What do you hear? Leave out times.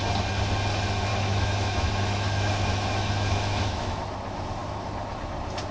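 Hoover Quattro 1100 front-loading washing machine running mid-cycle: a steady low hum.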